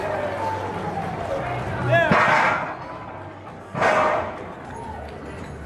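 Voices in a busy indoor hall, with two short, loud shouts about two and three and a half seconds in.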